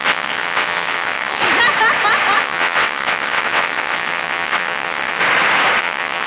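Studio audience applauding steadily, with a few voices laughing through it.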